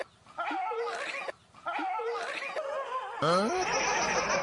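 A dog barking and yelping in short runs of calls with brief pauses between them. About three and a half seconds in, a louder, denser burst of sound begins with a rising cry.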